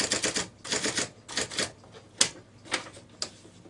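IBM Correcting Selectric II electric typewriter mechanism clattering in a fast run of repeated clicks, about a dozen a second, then two shorter runs and a few single sharp clacks, over the faint hum of its running motor, as paper is being put in.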